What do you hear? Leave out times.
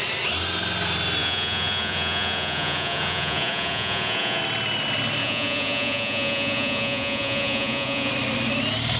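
Cordless drill spinning a 35 mm Forstner bit.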